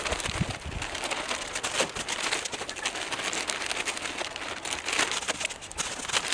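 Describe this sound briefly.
Large plastic bag of potting soil crinkling and crackling as it is handled and tipped, with soil pouring into a cut-open plastic milk jug.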